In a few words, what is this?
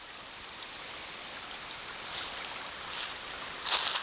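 footsteps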